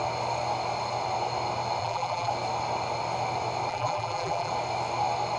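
Steady test noise from a loudspeaker in a small wooden transmission-loss test box, heard through a 1/8-inch fiberglass panel. It is a hiss strongest in the middle range with fainter higher bands, and it switches on and off abruptly.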